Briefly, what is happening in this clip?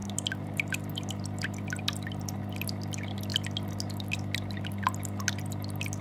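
Aquarium air bubbler and filter running: a steady low hum from the filter's vibration under constant small pops of air bubbles.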